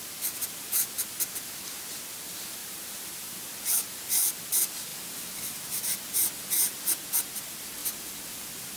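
Pencil scratching across drawing paper in short sketching strokes, in groups of quick strokes with a pause of a couple of seconds after the first group; the strokes stop about a second before the end.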